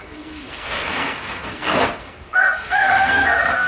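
A rooster crowing once: a long, held call that starts a little past halfway in. Two short, sharp noises come about two seconds apart, the first about two seconds in and the second near the end.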